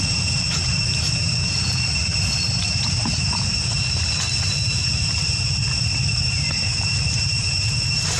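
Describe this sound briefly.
Steady high insect drone, two unbroken shrill tones, over a low steady rumble, with scattered short clicks and rustles.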